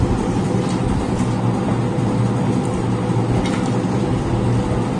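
Steady low mechanical hum of a motor or appliance running in the room, with a few faint clicks as hands work food on metal plates.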